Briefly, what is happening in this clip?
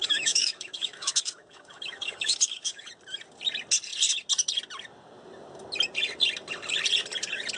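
Several budgerigars chattering: a continuous busy warble of rapid high chirps and squawks, with brief lulls now and then.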